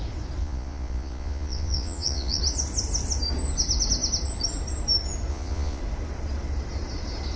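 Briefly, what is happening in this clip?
Songbirds singing in short, bright, repeated trilled phrases.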